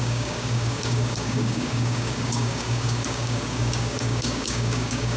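Light, irregular clicks and taps of a small metal tool picking at a raw egg's shell to open a hole, coming more often near the end, over a faint steady low hum.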